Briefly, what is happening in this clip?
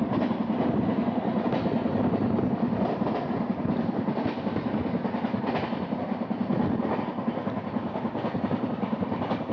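Wheels of an LHB passenger coach running on the rails at high speed: a steady rumble with a fast, regular pounding from a flat spot worn on a wheel, and occasional sharper clacks.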